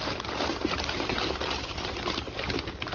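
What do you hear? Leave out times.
Live freshwater pomfret flapping inside a wet mesh keep net on a weighing scale, with the net rustling and water splattering.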